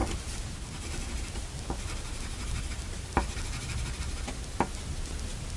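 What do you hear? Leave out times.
Pencil strokes on paper: scattered light strokes and taps.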